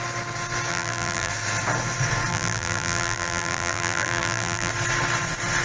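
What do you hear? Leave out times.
Steady machine drone: an even hiss over a constant hum, with no break or change in pitch.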